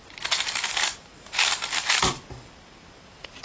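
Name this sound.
puzzle cube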